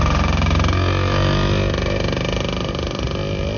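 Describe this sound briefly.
A motor vehicle drives past close by.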